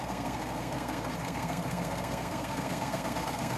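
BabyLock Triumph serger running steadily at a moderate speed, stitching a seam and trimming the fabric edge.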